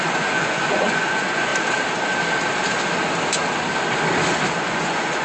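Steady road noise of a car travelling at freeway speed, heard inside the cabin: tyres and wind, with a faint steady whine and a light tick about three and a half seconds in.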